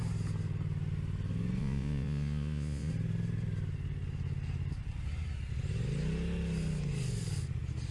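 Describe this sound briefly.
Motorcycle engine running at low speed in slow traffic, with a steady low rumble throughout.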